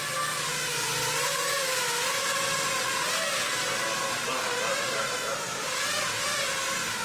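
5-inch FPV racing quadcopter's brushless motors and propellers whining in flight, the pitch rising and dipping gently a few times with the throttle.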